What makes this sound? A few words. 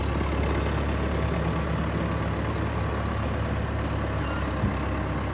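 tractor engine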